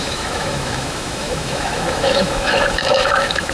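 Muffled underwater sound heard through an action camera's waterproof housing: water moving around the camera, with scattered bubbling and crackling about two and a half seconds in.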